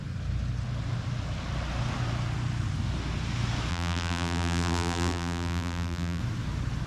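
Small waves washing onto a sand beach, with one fuller wash about three and a half to four and a half seconds in, over a steady low rumble of wind on the microphone.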